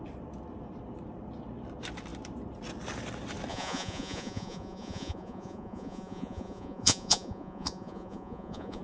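Crinkling of an aluminium-foil sandwich wrapper, then two sharp metallic clicks close together about seven seconds in, with a fainter third click just after, from an aluminium Red Bull can being handled.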